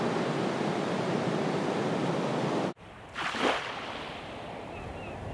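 Sea surf washing on the shore with wind, a steady rush that cuts off suddenly about two and a half seconds in. It is followed by a short whoosh and a quieter hiss with a few faint chirps.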